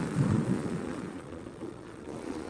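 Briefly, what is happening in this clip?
Ocean surf.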